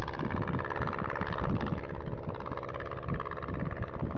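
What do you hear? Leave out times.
A light aircraft's propeller engine running with a steady low drone.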